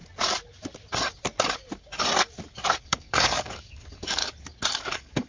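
Steel mason's trowel scraping off excess wet mortar along a straightedge on a fresh screed strip of render: a quick series of short, irregular scrapes.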